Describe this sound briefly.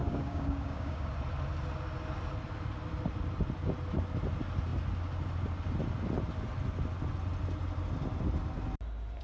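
Colas Rail Freight diesel locomotives passing slowly, their engines running with a steady low drone and occasional knocks from the wheels on the track.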